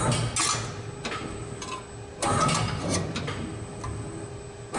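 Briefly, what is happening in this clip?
SafanDarley servo-electric press brake cycling through quick successive bends, with a dozen or so sharp, irregularly spaced metallic knocks and clinks as the sheet-metal part is pressed and set against the tooling and backgauge. A faint steady hum runs underneath.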